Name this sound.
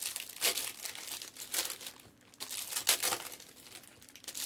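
foil wrapper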